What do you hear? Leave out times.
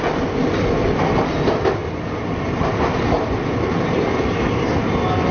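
Chichibu Railway 7500 series electric train running, heard from just behind the driver's cab.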